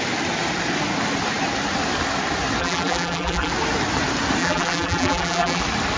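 Floodwater flowing, a steady rushing noise.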